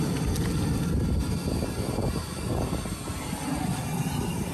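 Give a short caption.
Propane jet burner under a crawfish boil pot, burning with a steady low rush. Onions and small potatoes are tipped from a metal bowl into the water.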